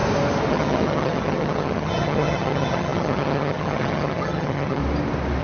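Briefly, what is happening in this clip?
Steady road traffic and idling vehicle engines.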